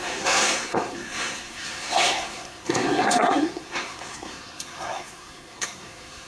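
Stone roller grinding spice paste on a flat grooved stone slab (shil-nora): a few rough grinding strokes with a sharp knock about a second in, the loudest stroke near the middle. After that come only faint scrapes and ticks as the paste is gathered by hand.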